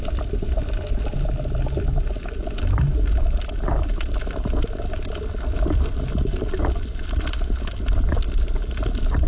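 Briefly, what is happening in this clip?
Muffled underwater water noise picked up by a diving camera's microphone: a continuous low rush and bubbling, with scattered knocks and clicks from gear being handled.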